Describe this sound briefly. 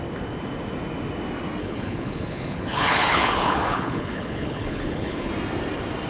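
Trenitalia ETR 610 Pendolino high-speed train pulling slowly into the platform, its wheels squealing in high, wavering tones over a steady low hum.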